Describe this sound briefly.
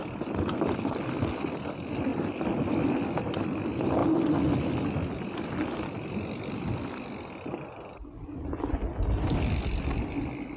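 Mountain bike being ridden along a dirt trail: a steady rush of tyres rolling over the ground, with scattered knocks and clatters from the bike over bumps and roots.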